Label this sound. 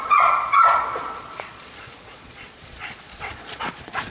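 dog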